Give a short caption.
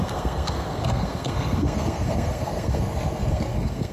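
A garden-scale model diesel locomotive and wagons running on outdoor track.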